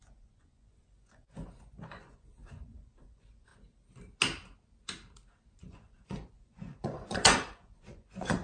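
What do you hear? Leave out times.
Workshop handling of wood: scattered knocks, taps and rubbing or scraping of wood.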